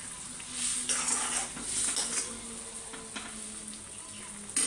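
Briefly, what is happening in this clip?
Metal ladle stirring and scraping a bubbling chickpea and potato curry in a metal kadai, with several sharp clinks of ladle on pan.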